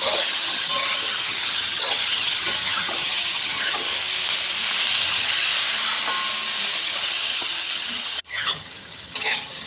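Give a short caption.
Bhindi (okra) masala with potato and onion frying in oil in a metal kadai: a steady sizzle, with a metal spatula scraping and clicking against the pan as it is stirred.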